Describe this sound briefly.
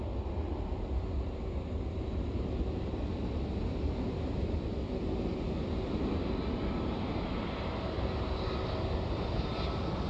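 Airliner engines running loud.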